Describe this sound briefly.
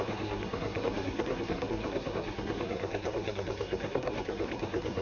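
A 1987 Kawasaki GPX250R (Ninja 250) parallel-twin engine idles steadily with a fast, even exhaust beat while it warms up after a cold start.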